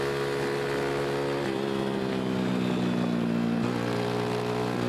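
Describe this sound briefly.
Motor vehicle engine running steadily under way, its pitch sliding down and back up several times.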